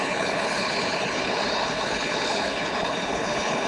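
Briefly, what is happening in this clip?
Gas torch flame burning with a steady, even hiss as it heats a crucible of sterling silver.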